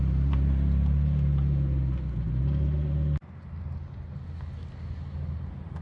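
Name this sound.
car engine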